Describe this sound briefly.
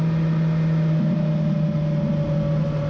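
A vehicle engine running steadily at speed, loud and constant.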